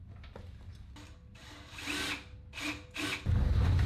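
Screws being driven into the heat press stand's control arm from underneath, with a small power screwdriver whirring in several short spurts. A loud steady low hum comes in near the end.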